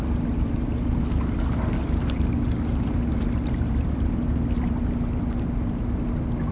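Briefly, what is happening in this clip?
Harbour tugboat's diesel engines running steadily: a deep low rumble with a steady hum above it.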